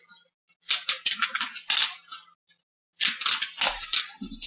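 Adhesive tape being peeled up off a laptop screen's LCD cable connector by hand: quick papery crackles and clicks in three short clusters.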